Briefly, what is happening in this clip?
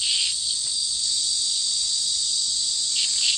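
Cicadas buzzing in a continuous high-pitched drone, with a few short louder buzzes standing out.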